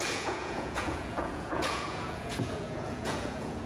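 Heavy machete chopping into a large trevally's carcass on a wooden block: a series of sharp chops, a little under a second apart.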